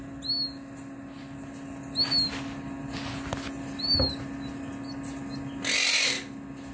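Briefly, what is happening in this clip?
Newly hatched button quail chicks peeping.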